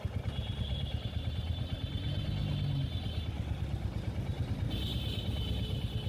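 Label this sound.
motorcycle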